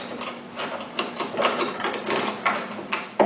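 Steel saw chain clicking and rattling as it is pulled by hand along a chainsaw bar's groove, with irregular metallic ticks from the links.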